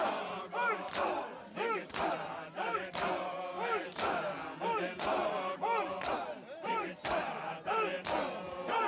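A crowd of mourners performing matam: men strike their chests with open hands in unison, about once a second, ten strikes in all. Each strike is answered by loud massed chanting from many male voices.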